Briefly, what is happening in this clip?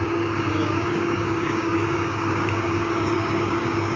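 Hydraulic excavator's diesel engine running steadily, a continuous drone with one steady held note over a low hum.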